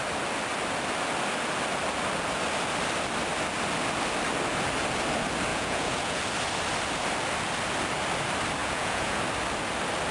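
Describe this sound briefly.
Sea surf churning over rocks: a steady rushing noise with no separate wave crashes standing out.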